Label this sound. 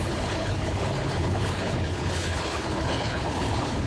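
freight train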